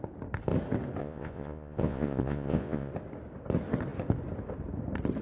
Sound effects > Natural elements and explosions
close fireworks
Fireworks exploding in close area.
close, explosion, fireworks